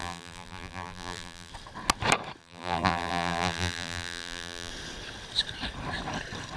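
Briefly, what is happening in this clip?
Shallow ocean surf washing and splashing around the angler's legs, with wind buffeting the microphone.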